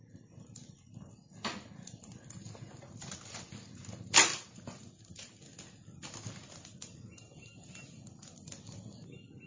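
Firewood crackling as it burns in a wood-fired hearth, with irregular small clicks over a low rumble. Wood is being handled and pushed into the fire, with one sharp knock about halfway through.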